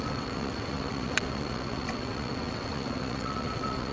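Steady background hum and hiss with a faint high whine, broken by one short click about one and a half seconds in.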